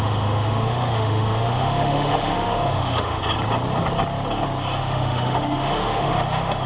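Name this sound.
UTV engine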